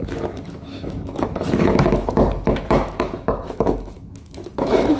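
Rustling and a rapid run of small clicks from objects handled right by the microphone, thickest in the middle.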